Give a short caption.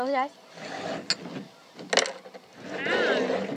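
Small glass baby-food jars being slid and shuffled around on a plastic tabletop, with scraping and several sharp knocks and clinks as they are moved and set down. Girls' voices and brief laughter come in between.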